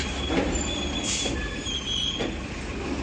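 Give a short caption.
Freight train wagons rolling past close by: a steady rumble of steel wheels on the rails, with irregular sharp clacks as the wheels pass over rail joints.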